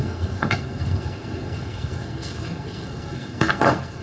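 Scissors and fabric being handled on a tabletop: a faint click under a second in, then a couple of sharp knocks near the end, the loudest sounds, as the metal scissors are put down on the table.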